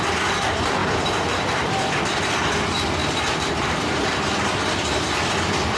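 Big Thunder Mountain Railroad mine-train coaster cars running along the track with a steady mechanical rattle, and a clack about half a second in.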